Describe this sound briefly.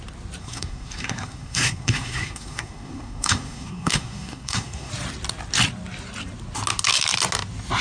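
Thick glossy slime worked by hand, pressed and stretched, giving sharp sticky pops and clicks at irregular intervals.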